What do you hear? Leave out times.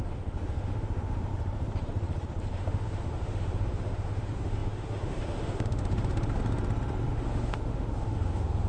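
Royal Enfield Himalayan 411 motorcycle's single-cylinder engine running steadily as the bike is ridden over rough ground, under a heavy, unbroken low rumble.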